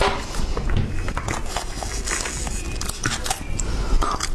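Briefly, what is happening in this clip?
Close-miked biting and chewing of crunchy frozen ice, with crisp crunches in quick, dense succession.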